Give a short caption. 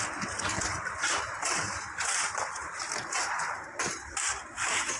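Shovels and pickaxes striking and scraping into soil as a trench is dug by hand.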